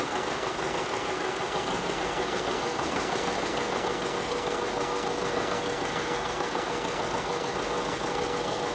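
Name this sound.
tractor engine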